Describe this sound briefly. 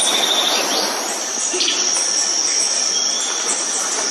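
Tropical forest insects droning on one steady high pitch, with scattered short bird chirps and calls over them.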